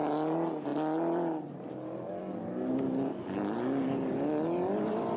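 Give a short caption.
Mitsubishi Lancer Evolution rallycross car's engine revving hard on a dirt course, the pitch repeatedly climbing and dropping with each gear change and lift-off through the slides.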